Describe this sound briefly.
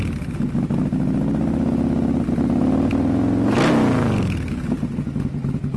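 Harley-Davidson 128 cubic inch Milwaukee-Eight V-twin running through a 2-into-1 Pro Mod exhaust with Feuling anti-reversion chambers. It idles.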